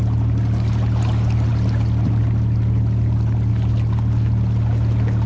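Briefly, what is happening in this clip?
Shallow seawater trickling and lapping among shore rocks, over a steady low hum.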